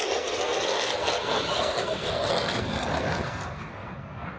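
Military fighter jet flying past low, its engine noise loud and rushing, then fading away over the last second or so as it recedes.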